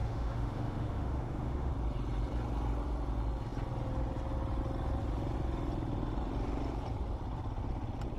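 Motorcycle engine running steadily as the bike rides along, loud and low-pitched.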